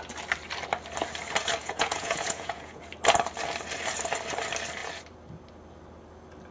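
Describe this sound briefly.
Kitchen utensils scraping and clinking against cookware, with several sharp knocks.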